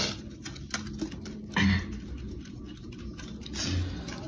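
Light clicks and knocks of hands and dishes while rice is served out of a steel dish, with one louder short knock about two seconds in.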